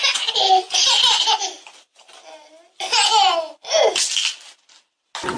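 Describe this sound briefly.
Toddler laughing hard in several bursts of rapid, pulsing giggles with short pauses between.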